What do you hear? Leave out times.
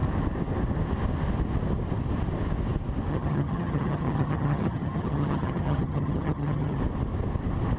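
Steady rush of wind and road noise picked up by a camera mounted outside on the hood of a moving car.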